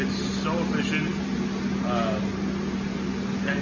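P5-RM rotary tray sealing machine running with a steady low hum.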